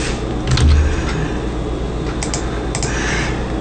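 A few separate clicks of computer keyboard keys, the loudest about a second in with a low thump.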